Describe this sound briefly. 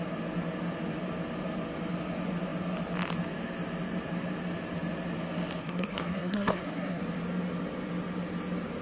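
CNC milling machine running with a steady hum, a few sharp clicks scattered through it.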